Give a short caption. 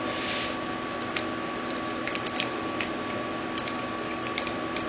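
Lock pick and hairpin tension wrench ticking and scraping inside a 30 mm cross-key padlock as its pins are picked.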